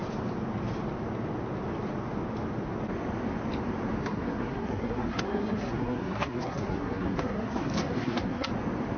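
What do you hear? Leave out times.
Steady cabin noise inside an Airbus A350-900 airliner, an even rushing drone of air and engines, with scattered light clicks throughout.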